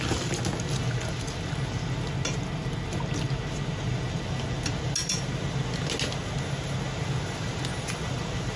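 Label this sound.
chopsticks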